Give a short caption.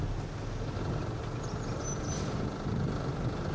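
Steady low rumble of wind and motion noise on a moving camera's microphone.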